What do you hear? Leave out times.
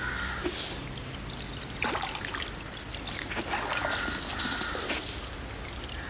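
Outdoor pond ambience: a steady high-pitched insect drone, with faint short calls and a few soft knocks and splashes of water.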